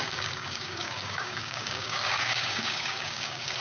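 Marinated chicken slices sizzling in hot oil in a non-stick wok while a wooden spatula stirs them. The sizzle grows louder about halfway through.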